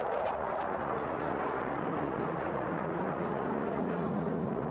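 Jet noise from a formation of F-16 Fighting Falcons flying overhead: a steady rushing roar.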